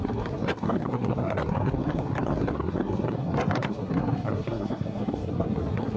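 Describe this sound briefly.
Train coach rolling out of a station and gathering speed, wheels clicking over rail joints and points, with wind buffeting the microphone.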